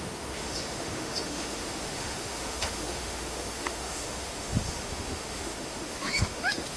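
African wild dogs feeding on an impala carcass: a few short, high-pitched chirping calls at the start and again near the end, over quieter feeding noises that grow louder near the end.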